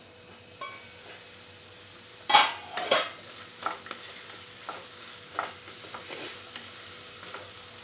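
A stainless-steel pan lid clinks, then is lifted off and set down with a loud metallic clatter about two and a half seconds in. A wooden spatula then stirs sliced okra in the pan, with irregular knocks and scrapes against the metal.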